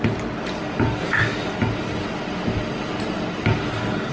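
Wooden spoon stirring fusilli pasta and creamy courgette sauce in a glass bowl: soft wet squishing with a few light taps of the spoon against the glass.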